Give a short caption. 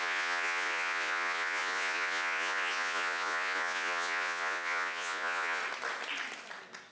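Audience applauding steadily.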